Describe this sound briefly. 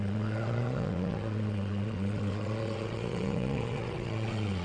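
Lamborghini Aventador's V12 engine, with a Novitec exhaust, idling low with gentle throttle blips that raise and drop its pitch.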